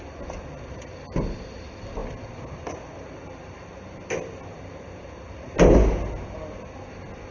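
Chevrolet Express cargo van side door being unlocked and opened, with a few small metal clicks of the key and door latch, then the door shut with a loud thud about five and a half seconds in.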